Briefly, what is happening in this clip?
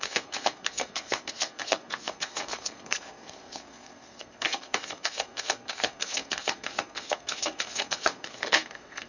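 A deck of tarot cards being shuffled by hand: a rapid run of crisp card clicks.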